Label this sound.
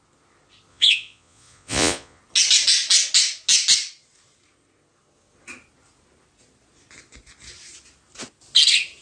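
budgerigar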